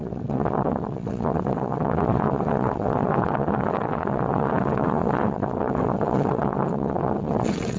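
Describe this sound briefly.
Wind buffeting the microphone: an uneven, gusting rumble and hiss that never lets up.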